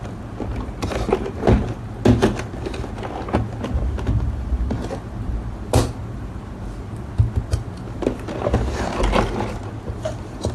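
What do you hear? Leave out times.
Hands handling a cardboard model-kit box: scattered taps and knocks on the cardboard.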